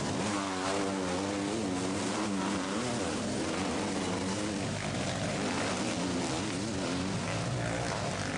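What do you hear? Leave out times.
A pack of motocross sidecar outfits racing on a dirt track, many engines revving hard at once.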